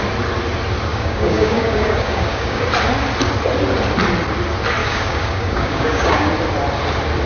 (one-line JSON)
{"title": "budapest, dandár gyógyfürdő, thermal bath", "date": "2010-02-12 18:40:00", "description": "inside a traditional hungarian thermal bath, some water splashes and conversations plus the hum from the heating\ninternational city scapes and social ambiences", "latitude": "47.48", "longitude": "19.07", "altitude": "105", "timezone": "Europe/Berlin"}